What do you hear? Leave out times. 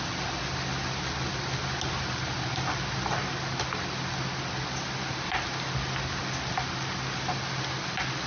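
Beef bulgogi with mushrooms, carrots and onions sizzling and simmering in sauce in a frying pan while being stirred with a wooden spoon.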